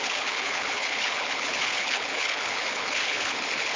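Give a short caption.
Road bikes in a racing bunch: steady tyre and wind noise with the high buzz of freewheel hubs ratcheting while coasting.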